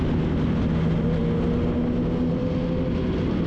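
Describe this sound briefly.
Sport motorcycle engine heard from the rider's own bike under way, its pitch climbing and dropping with throttle and gear changes, over a steady rush of wind.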